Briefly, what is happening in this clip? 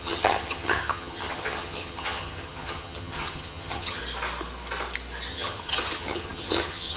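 A person biting and chewing thin crispy fried chips, a run of small crackling crunches with a few sharper, louder bites spaced through. A steady low hum runs underneath.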